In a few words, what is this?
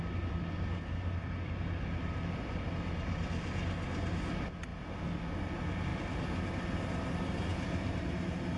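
diesel locomotive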